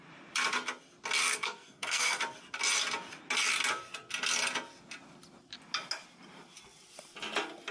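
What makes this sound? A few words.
wrench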